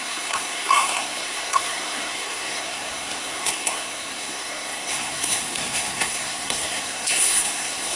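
A few faint, sharp ticks and clicks, spaced irregularly over a quiet background hiss, with a slightly louder pair of clicks near the end.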